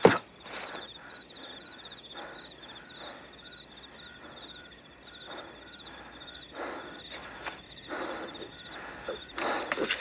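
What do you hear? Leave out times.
Crickets chirping steadily, with scattered scrapes and thuds of a shovel working loose soil.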